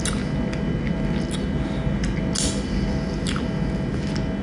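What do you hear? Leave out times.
Mouth sounds of eating yellow passion fruit pulp.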